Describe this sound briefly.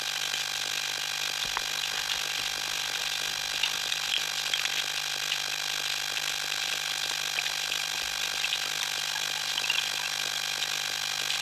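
Underwater ambience picked up through a diving camera's housing: a steady hiss with scattered sharp clicks and crackles.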